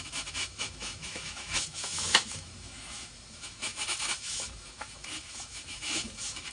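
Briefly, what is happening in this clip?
Pencil sketching on paper: faint, short scratchy strokes in quick runs, with brief pauses between them.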